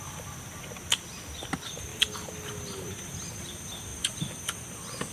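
Outdoor ambience: a steady high-pitched insect drone, with a handful of short sharp ticks scattered through it.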